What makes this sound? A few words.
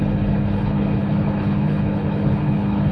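machine hum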